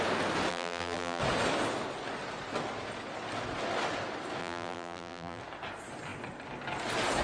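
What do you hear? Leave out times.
A loud, even rushing noise like surf or static.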